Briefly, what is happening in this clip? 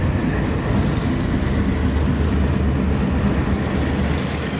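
Diesel-electric locomotive approaching and passing close by, its engine rumble growing louder throughout.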